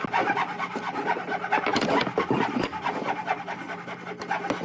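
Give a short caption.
Wood being worked by hand with an abrasive tool.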